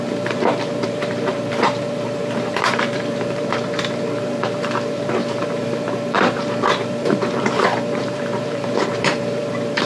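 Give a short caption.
Raw chicken pulled apart and moved about by hand on a wooden cutting board: scattered taps and clicks, with a few sharper knocks, over a faint steady hum.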